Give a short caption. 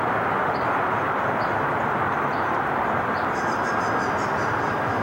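Airbus A330 airliner on approach, its jet engines making a steady, even rushing noise.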